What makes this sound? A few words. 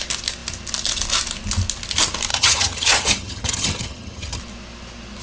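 card pack wrapper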